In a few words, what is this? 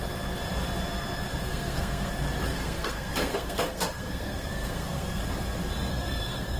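elevator machinery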